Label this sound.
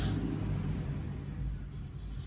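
truck engine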